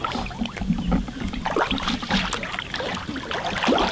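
Water splashing and sloshing in short, irregular bursts, from alligators moving in the water as they are fed.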